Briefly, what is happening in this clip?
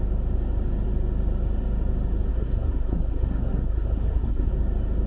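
Steady low hum inside a car cabin, with no other sound events.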